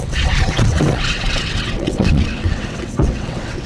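Several dull knocks and thumps from movement aboard a bass boat, over a low steady rumble; the loudest knock comes about halfway through.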